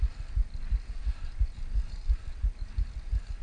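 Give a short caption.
Wind buffeting the microphone of a GoPro on a moving bicycle, an uneven low rumble of thumps.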